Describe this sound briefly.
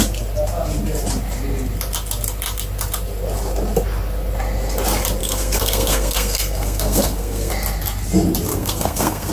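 Pet rats rustling and scrabbling about in wood-shaving bedding, a run of small scattered clicks and crinkles.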